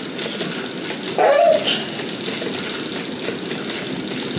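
Closed-face spincast fishing reel being cranked to wind fresh line onto its spool, a faint steady whir. A short vocal sound cuts in about one and a half seconds in.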